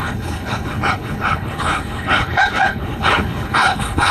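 A person panting hard through an open mouth, quick breathy huffs two or three a second with a short voiced sound about halfway through: the mouth burning from very spicy ramen.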